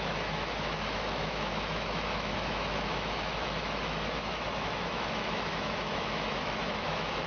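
Diesel engine of a Link-Belt tracked excavator running at a steady idle: a constant low hum under a dense, even rush of engine noise.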